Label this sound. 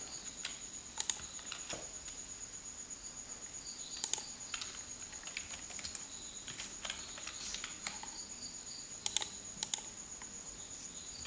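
mouse clicks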